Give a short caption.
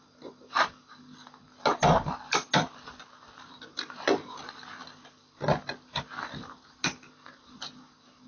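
Small screwdriver tapping, scraping and prying at the plastic housing and circuit board of an automatic transfer switch.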